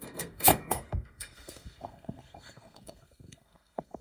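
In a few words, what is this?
cat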